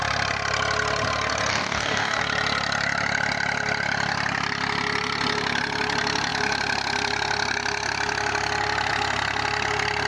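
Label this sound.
tractor engine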